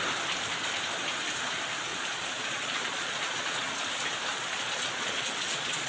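Steady rain falling on roofs and paved ground, an even hiss.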